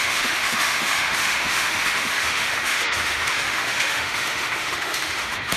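Arena crowd and players applauding and cheering, a steady wash of clapping and voices echoing in the ice rink that eases off slightly near the end.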